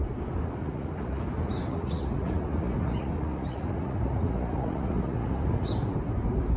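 Steady low wind rumble on the microphone outdoors, with a few short, high bird chirps scattered through it.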